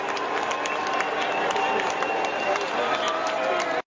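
Ballpark crowd in the stands: many voices shouting and calling out over a general din, with scattered hand claps.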